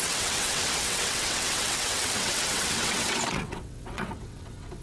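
Steady TV static hiss that cuts off with a clunk as a VHS cassette is loaded into a VCR, followed by the machine's low hum and a few faint mechanical clicks.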